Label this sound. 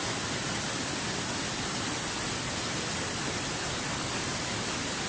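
waterfall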